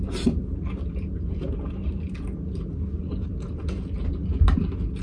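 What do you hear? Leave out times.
Close-up chewing of a mouthful of shrimp, rice and salad: small wet crunches and mouth clicks, with three louder crunches spread through, over a steady low room hum.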